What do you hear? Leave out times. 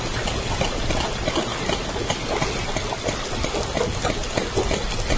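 Underwater hydrophone sound of J pod southern resident killer whales: a dense run of echolocation clicks over a steady low rumble of water and vessel noise.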